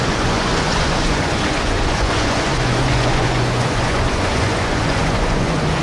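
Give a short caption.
Azimut 38 motor yacht under way: water rushing along the hull and churning in its wake, with a low steady engine drone.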